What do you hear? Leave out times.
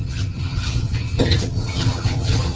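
Hands rubbing a face serum into the skin of the face, heard as a string of short, soft brushing and rubbing strokes over a steady low hum.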